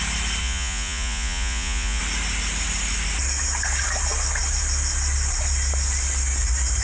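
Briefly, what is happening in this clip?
Forest insect chorus: a steady, high-pitched buzzing with a fine pulsing rhythm.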